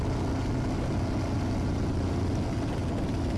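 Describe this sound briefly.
Motorcycle engine running while riding, its pitch drifting up and down with the throttle, with wind rushing over the microphone.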